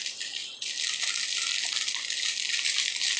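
Thin plastic wrapping crinkling and rustling as it is handled and pulled off a glass bong, a dense crackle that steadies about half a second in.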